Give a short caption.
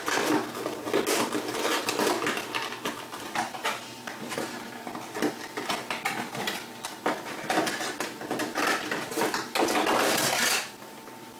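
Cardboard packaging being handled on a tabletop: scattered taps, knocks and scrapes as the box, its inserts and a hard carrying case are moved about.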